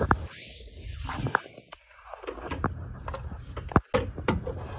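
Scattered scrapes and sharp clicks of a metal floor jack being slid and positioned under a car's frame on a garage floor.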